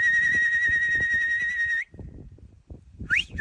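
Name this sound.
whistle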